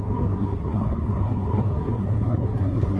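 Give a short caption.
Bombardier Incentro tram running along the line, heard from inside the passenger saloon: a steady low rumble of wheels on rail with a thin whine that sinks slightly in pitch.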